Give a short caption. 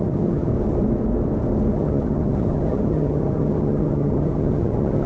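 A Hyundai Kona Hybrid driving along: a steady low rumble of road and running noise.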